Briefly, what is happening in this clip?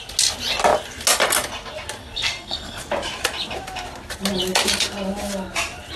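Split carrizo cane strips being worked through a basket's weave by hand and with a knife: a dry rustling of cane with several sharp clicks and snaps.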